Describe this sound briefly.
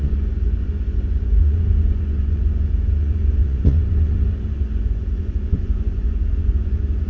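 Jeep's engine running steadily at low speed with a deep rumble, heard from inside its cabin while it pulls a brakeless car on tow. A couple of brief knocks sound over it.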